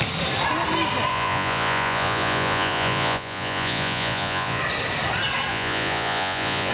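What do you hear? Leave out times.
A volleyball being struck during a rally.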